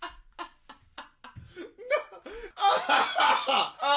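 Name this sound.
laughter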